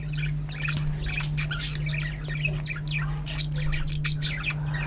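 Gourd and shrimp curry simmering in a pot: many quick, irregular bubbling pops over a steady low hum.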